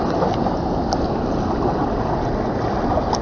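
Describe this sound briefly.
Steady rush of fast river current pouring past the rocks below a dam spillway, with a few light clicks.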